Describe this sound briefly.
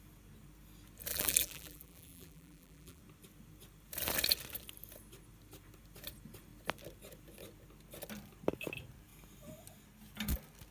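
Zebra finch shaking and fluttering its wet feathers after a bath.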